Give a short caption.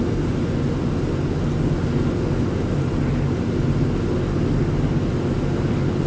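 Steady low drone of a car driving at road speed, heard from inside the cabin: engine and tyres running over a partly snow-covered highway.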